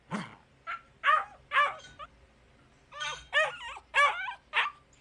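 Dog yipping and whining in short, high-pitched calls that rise and fall. There is a loose string of them in the first half, a short pause, then a quicker run of about five.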